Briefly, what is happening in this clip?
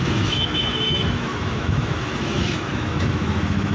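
Arihant vertical key cutting machine running steadily as its cutter mills a duplicate key blank, with a few short clicks and knocks as the key and levers are handled. Traffic noise and occasional horn toots sound in the background.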